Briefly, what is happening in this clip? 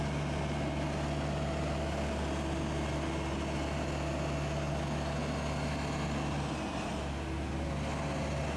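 NovaBus RTS transit bus's diesel engine running loud and steady at raised revs.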